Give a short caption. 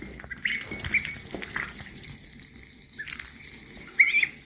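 Ducklings peeping in many short, high calls, with water splashing and dripping as they dip their bills into a bowl to drink.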